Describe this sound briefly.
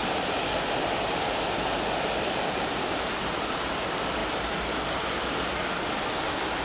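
Heavy rain pouring down in a steady, dense hiss, falling on trees, bushes and pavement.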